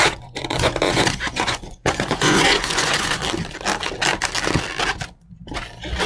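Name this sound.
balloons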